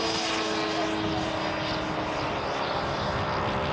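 Electric ducted fan of an HSD Super Viper 105 mm RC jet in flight: a steady rushing whine with several steady tones, its high hiss softening after about a second and a half.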